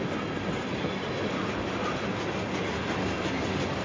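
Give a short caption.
Freight cars (tank cars, covered hoppers and autoracks) rolling past: steady rumble of steel wheels on the rails with the clickety-clack of wheels passing over rail joints.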